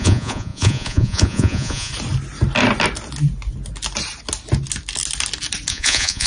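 Pokémon trading cards being handled and set down on a wooden table: a run of light clicks and taps, with one sharper snap about two and a half seconds in. Toward the end comes the crisp crinkle of a foil booster pack being handled.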